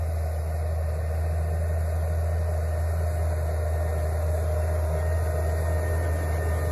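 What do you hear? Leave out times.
Tractor diesel engine running steadily under load, a continuous low drone.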